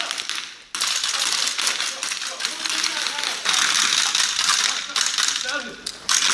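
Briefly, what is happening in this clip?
Bursts of rapid rifle fire, many sharp cracks close together, with muffled shouting in the gaps.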